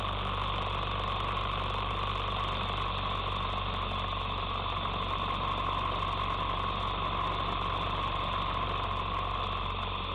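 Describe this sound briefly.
Harley-Davidson Sportster 883's air-cooled V-twin engine running steadily on the road, heard through a camera mounted on the handlebars.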